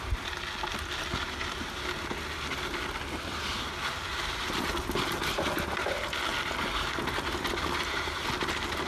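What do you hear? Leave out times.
Mountain bike tyres rolling and crunching over a dry dirt and gravel trail, a steady crackle with scattered small clicks.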